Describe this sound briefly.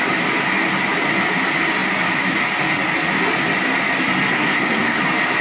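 Large horizontal band sawmill running steadily, its blade sawing through a log on the carriage.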